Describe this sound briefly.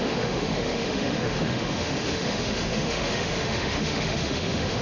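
Cars of a Norfolk Southern mixed freight train (refrigerator cars, tank cars, boxcars) rolling past, their steel wheels running on the rails with a steady, unbroken rumble.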